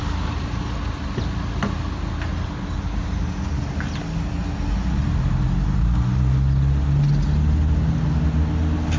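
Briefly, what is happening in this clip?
Cars passing on a road.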